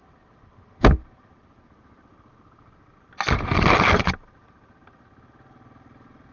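Tree branches and leaves scraping and crackling across the camera housing for about a second, after a single sharp knock against it about a second in. Between them only a faint, muffled hum of the ATV's engine.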